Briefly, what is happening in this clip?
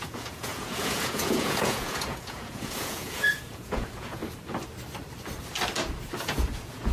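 Scattered light clicks and rustles of handling: a tripod light stand being unfolded and its legs and column extended, with wrapping paper and plastic packaging shifting.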